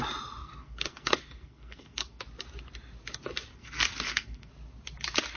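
Plastic snack wrappers and candy packets crinkling and clicking in short irregular bursts as they are handled and lifted out of a cardboard box.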